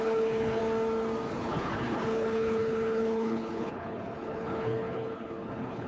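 Large hydraulic open-die forging press working a glowing steel bar: loud, steady machine noise with a mid-pitched hydraulic hum that cuts in and out every second or two as the press strokes.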